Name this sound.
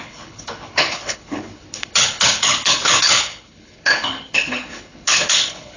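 gas cooktop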